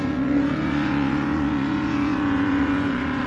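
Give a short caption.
Ute's engine held at high revs through a burnout, with tyre-spinning noise as the wheels smoke on the pad.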